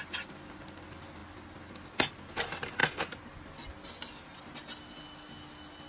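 A handful of sharp clicks and taps of kitchen utensils against a nonstick frying pan, the loudest about two seconds in, over a faint steady hum.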